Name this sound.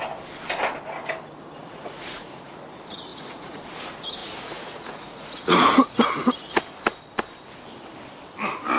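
human grunting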